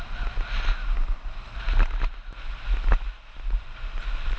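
Wind buffeting the camera microphone on a fast downhill run on a hardtail dirt jump bike, with the bike rattling and clattering over the rough dirt trail and two louder knocks in the middle.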